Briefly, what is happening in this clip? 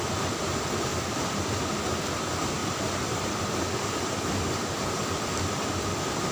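Steady rush of stream water flowing over rocks.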